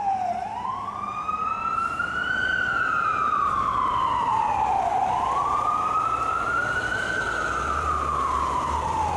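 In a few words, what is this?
siren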